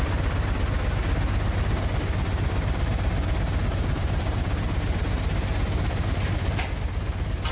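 UWT Swiss mobile desludging plant running, its vibrating dewatering screen shaking out dewatered sand. It makes a loud, steady machine noise with a strong low rumble.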